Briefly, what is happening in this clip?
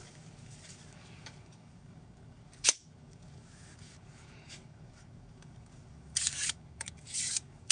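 Microtech Halo II out-the-front automatic knife's mechanism worked by hand.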